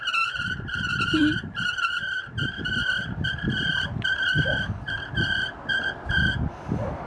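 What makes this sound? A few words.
bicycle brake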